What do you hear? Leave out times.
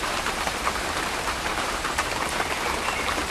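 Steady rain falling, a dense patter of drops hitting a surface, easing off slightly over the stretch.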